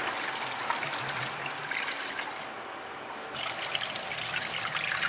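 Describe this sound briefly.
Water running and splashing into a large stainless steel pan, a steady hissing flow that changes level abruptly several times.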